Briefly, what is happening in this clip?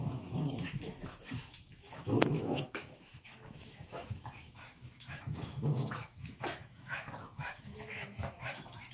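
Two puppies play-fighting, growling in short irregular bursts as they wrestle.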